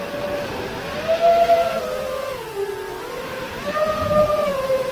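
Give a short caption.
Brushless motors and propellers of a 5-inch FPV freestyle quadcopter whining, heard from the camera on board; the pitch rises and falls as the throttle changes, with several louder surges.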